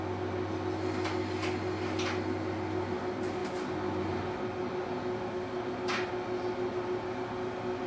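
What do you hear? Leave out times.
Diesel railcar engine idling steadily.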